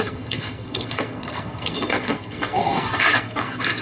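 A hand scooping and scraping dry feed grains (broken rice and layer feed) against bowls and a china plate: irregular scrapes, rubs and light clicks.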